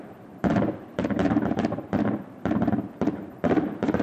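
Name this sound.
fireworks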